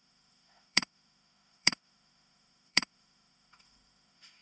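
Computer mouse button clicking four times, about one click a second, each a sharp press-and-release.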